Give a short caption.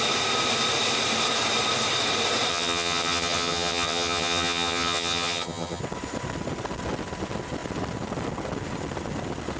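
Jet engine whine on a carrier flight deck: a loud, steady, high whine made of several fixed tones.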